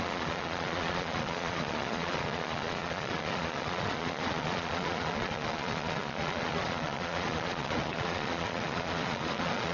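Steady rushing noise, even across high and low pitches and unchanging throughout, with one faint click about eight seconds in.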